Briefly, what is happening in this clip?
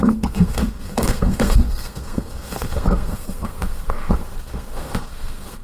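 Plastic shrink-wrap being torn and crinkled off a cardboard box, with sharp crackles and a few knocks of the box being handled.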